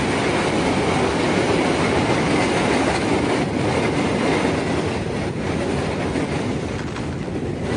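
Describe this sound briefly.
Diesel-hauled freight train of fuel tank wagons approaching, its rumble growing.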